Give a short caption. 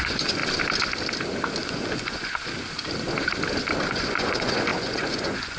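Mountain bike riding down a rocky dirt singletrack: steady tyre noise on the dirt, with the bike rattling and clattering in sharp clusters of clicks as it goes over rocks and roots.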